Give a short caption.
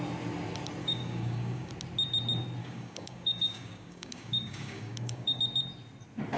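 Honda PCX 160 smart-key answer-back buzzer giving short high beeps, singly, in pairs and in quick runs of three or four, as the key fob button is pressed to cycle through its buzzer patterns.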